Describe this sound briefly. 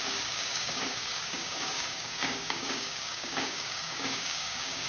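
Onion-tomato masala with ginger-garlic paste frying in oil in a non-stick kadai, sizzling steadily while it is stirred, with irregular scrapes and knocks against the pan.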